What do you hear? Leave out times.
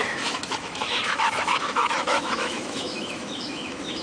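Dogs panting in repeated runs of quick, short breaths, with a few sharp clicks scattered among them.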